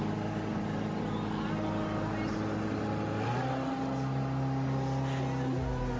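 Light aircraft's piston engine and propeller running steadily, heard from inside the cabin in low flight. The engine note steps up in pitch a little over halfway through as the engine speeds up.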